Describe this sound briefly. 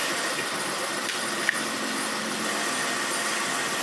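Metal lathe running while a cutting tool turns a steel shaft: a steady machine noise with a constant high whine.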